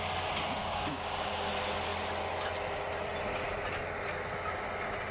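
Diesel engine of heavy harvest machinery running steadily at a constant speed, a low hum with steady overtones.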